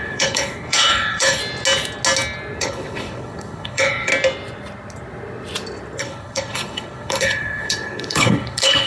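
A kitchen utensil knocking and scraping against a metal mixing bowl in a series of irregular knocks, several with a short metallic ring, as the last of the cookie mixture is scraped out.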